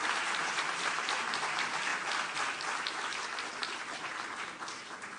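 Audience applauding, fading gradually and cutting off abruptly near the end.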